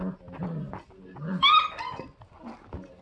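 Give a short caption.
Five-week-old German Shepherd puppies playing rough, with many short growls and whines.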